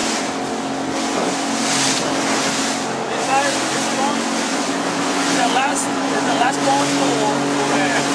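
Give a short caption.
Small boat's motor running steadily under way, with the rush of water and wind all through.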